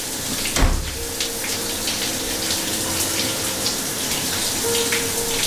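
Shower running steadily, a constant hiss of spraying water, with one dull thump about half a second in.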